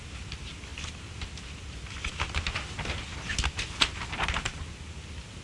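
Sheets of paper being handled and leafed through at a microphone: a cluster of crackles and light clicks in the middle, over a low steady room hum.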